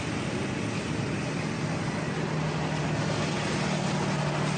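A steady low motor hum, like a vehicle engine running in the background, growing gradually louder.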